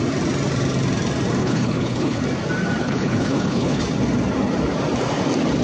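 Twin General Electric CF6-80C2 turbofans of a Boeing 767-300 freighter at climb power just after takeoff: a steady jet roar from the aircraft climbing overhead.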